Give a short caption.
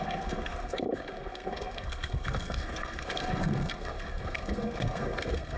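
Underwater sound picked up by a submerged camera.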